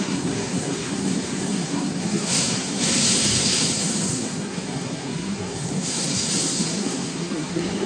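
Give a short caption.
Freight cars rolling slowly over a steel railroad bridge overhead: a steady rumble of wheels on rail, with high-pitched wheel squeal rising and fading several times and occasional knocks.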